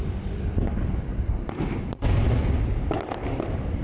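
Aerial fireworks shells bursting: a string of sharp bangs over a continuous rumble of booms, the loudest about one and a half seconds in, then a quick run of smaller cracks.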